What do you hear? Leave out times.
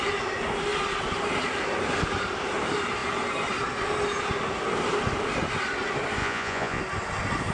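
Freight train of car-carrier and trailer-carrying pocket wagons rolling past close by.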